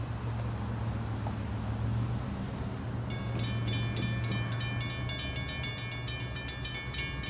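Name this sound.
crossing bell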